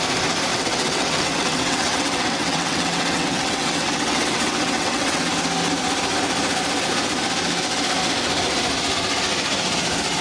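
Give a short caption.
Train in motion on rails: steady running noise of the locomotive and wheels, with a low engine hum that comes and goes.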